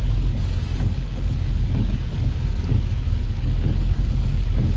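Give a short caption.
Heavy rain pelting the glass and body of a moving vehicle.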